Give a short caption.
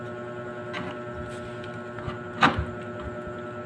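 A steady electrical hum made of several fixed tones, with a handful of sharp metallic clinks as the motorcycle's clutch parts and tools are handled while the clutch is fitted back onto the engine.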